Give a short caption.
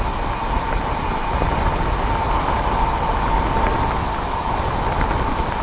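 Wind buffeting the helmet-mounted microphone and road-bike tyres rolling on asphalt during a downhill descent, with a thin steady whine running through it.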